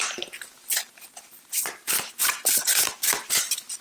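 A deck of tarot cards picked up and shuffled by hand: a short rustle at first, then a quick run of crisp card snaps and flicks in the second half.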